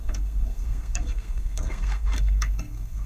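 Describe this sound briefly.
Scattered metallic clinks and knocks from hand work on a mini excavator's hydraulic boom ram and its pin.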